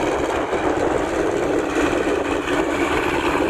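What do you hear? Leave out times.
Massey Ferguson tractor engine running steadily as the tracked tractor works through a flooded rice paddy.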